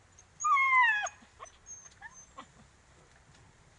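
Dog whining: one loud whine about half a second in, falling in pitch, then a few short, fainter whimpers.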